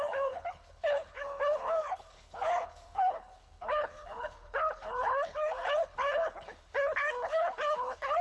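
A pack of beagles baying on a rabbit's trail in a hunt. Their repeated calls overlap without a break.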